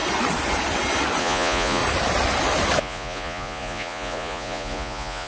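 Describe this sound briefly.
Shallow river rapids rushing over rocks, a steady wash of water.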